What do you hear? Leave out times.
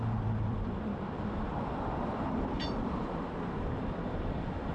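Peterbilt car-carrier truck running with a steady mechanical hum. Several short, sharp metal clanks and clicks come from the trailer's loading decks as the worker handles them.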